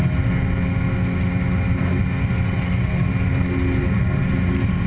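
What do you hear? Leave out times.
Outboard jet motor on an aluminum boat running at low throttle.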